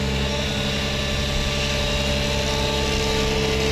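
Align T-Rex 700E electric RC helicopter in flight: a steady motor whine and rotor hum over a low rumble.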